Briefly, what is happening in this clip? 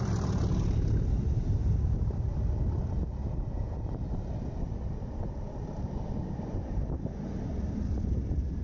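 Colas Rail Class 37 diesel locomotive, with its English Electric V12 engine, running as it approaches with the test train.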